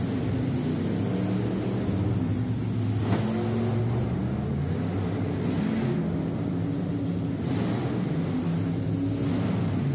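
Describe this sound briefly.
Monster truck engines revving hard and continuously, their pitch rising and falling as the trucks run.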